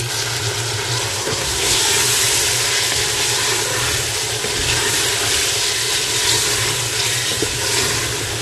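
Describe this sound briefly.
Chicken pieces and chopped onion sizzling as they fry in oil in a metal pressure cooker pot, stirred with a wooden spoon that scrapes and now and then knocks against the pot.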